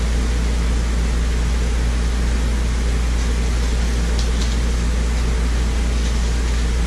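Steady low mechanical hum, unchanging throughout, with a few faint ticks about halfway through as the paperback picture book is handled.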